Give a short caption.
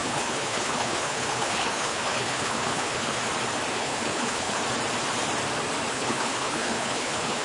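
Heavy rain falling steadily, a dense even hiss.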